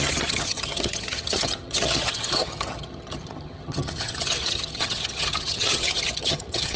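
Aluminium foil being unwrapped and crumpled by hand, with irregular crinkling and crackling.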